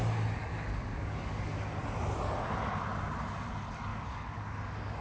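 Cars driving past on a highway: tyre and road noise swells as one passes near the start and another near the end, over a steady low rumble.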